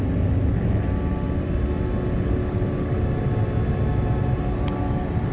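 Harley-Davidson V-twin motorcycle engine running steadily at low speed, with wind and road rumble, heard from the bike itself. A brief click about five seconds in.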